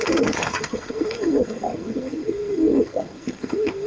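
Domestic pigeons cooing in the loft: a run of low, wavering coos, one after another. A brief flurry of rustling comes at the very start.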